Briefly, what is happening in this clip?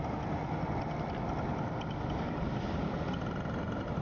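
Paramotor engine running at high power under a loud rushing noise.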